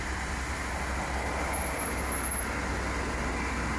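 MTS vacuum excavator truck's engine and hydraulics running steadily as the hopper tips up: a constant low drone with a rushing noise over it.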